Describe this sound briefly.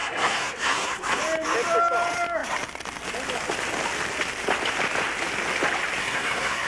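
Two-man crosscut saw cutting through a white pine trunk.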